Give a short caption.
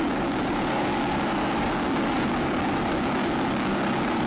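1960 AJS 650 parallel-twin motorcycle engine running under way at steady revs, its note holding constant without rising or falling.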